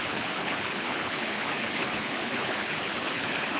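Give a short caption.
Steady rain falling on a wet paved yard, an even hiss.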